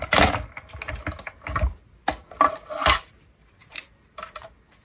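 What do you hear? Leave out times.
Clear plastic cutting plates from a small hand-cranked die-cutting machine clicking and clattering as they are handled and separated. The taps come in two busy spells with a quieter stretch in between.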